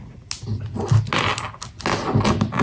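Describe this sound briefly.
Carbon fiber link watch band being worked with a metal SIM ejector pin while its links are pried apart.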